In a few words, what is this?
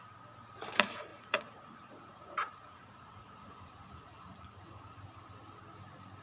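hair clip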